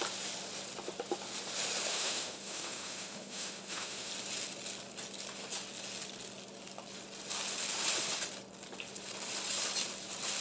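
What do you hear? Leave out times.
Dry crackling crunch of hard, chalky arrowroot-mixture chunks being chewed, coming in waves, over a faint steady hum.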